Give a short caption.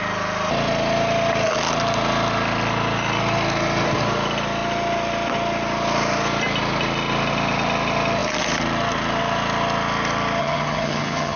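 Split-Fire 3490 two-way log splitter running steadily, its engine drone and a steady whine underneath.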